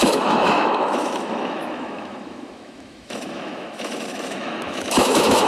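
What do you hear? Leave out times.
Gunfire exchange.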